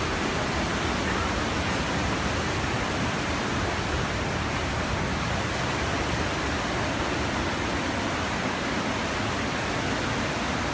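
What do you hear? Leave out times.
The Partnach, a mountain river, rushing as white water through a narrow rock gorge: a loud, steady rush of water.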